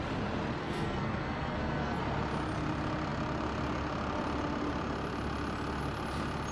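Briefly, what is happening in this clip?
Diesel engine of a Seagrave Marauder II fire engine running loud and close as the rig pulls out and drives past on a call.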